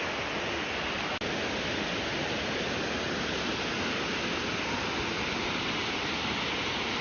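Dunn's River Falls: water rushing steadily over rock ledges and into shallow pools. There is a momentary dropout about a second in.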